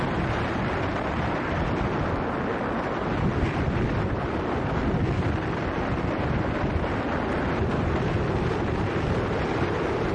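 Steady wind buffeting the microphone of a camera riding on a moving bicycle, a loud even rush with a heavy low rumble.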